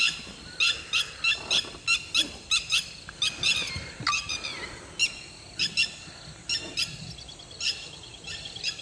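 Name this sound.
bird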